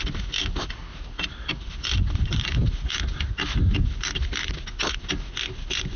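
Metal clicks and clanks of a torque wrench's ratchet head being worked back and forth on the steering stabilizer's mounting nuts, with a few dull knocks in between.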